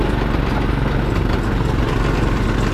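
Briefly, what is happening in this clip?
Off-road go-kart's engine running steadily while the kart is driven along a dirt trail, holding a near-constant pitch.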